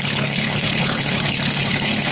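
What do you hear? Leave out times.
Fishing boat's engine running steadily as the boat motors along.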